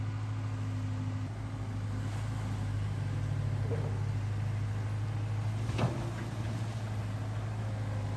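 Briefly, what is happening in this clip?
Diesel engine of a pontoon-mounted long-reach Hitachi Zaxis excavator running with a steady low drone while the boom and arm work, with a higher hum that comes and goes as the hydraulics are loaded.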